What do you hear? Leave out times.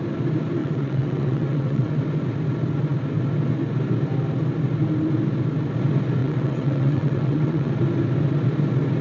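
Steady low mechanical hum, like a kitchen exhaust fan.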